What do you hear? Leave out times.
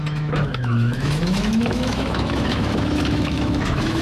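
Rear-loader garbage truck's hydraulic packer crushing a glass-paned window frame and wooden furniture in the hopper: glass shattering and wood cracking over the steady hum of the engine, revved up to drive the packer.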